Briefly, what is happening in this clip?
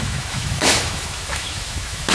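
Axe chopping into the trunk of a rotten birch tree.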